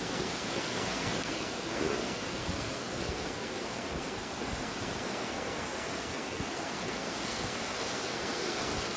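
Hurricane wind blowing through trees and shrubs, a steady rushing noise with no letup.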